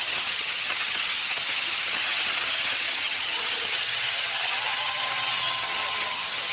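Maltese mechanized ground fireworks: many gerbs (fountains) burning on a frame and driving spinning wheels, giving a loud, steady, dense hiss, with sharp crackles in the first second or so.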